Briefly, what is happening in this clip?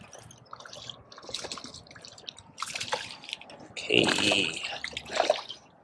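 A hooked largemouth bass splashing at the water's surface as it is played in.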